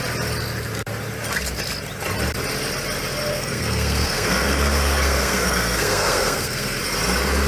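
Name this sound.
vehicle engine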